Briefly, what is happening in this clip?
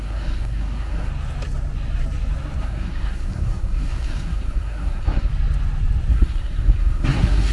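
Road-train truck's diesel engine running steadily at idle, a low hum.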